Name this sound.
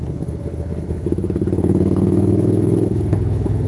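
motorcycle engine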